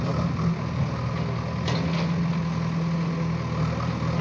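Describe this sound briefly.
Backhoe loader's diesel engine running steadily with a low, even hum, with a few sharp knocks now and then.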